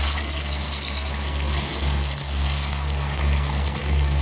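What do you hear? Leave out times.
Water trickling and splashing as Muscovy ducks dabble with their bills in a shallow muddy puddle, with scattered small clicks and splashes.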